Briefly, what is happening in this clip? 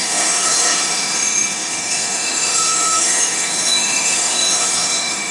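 Evolution R255SMS-DB-Li cordless 36V sliding mitre saw running with a steady whine, its blade coming down and cutting through a board for a test cut.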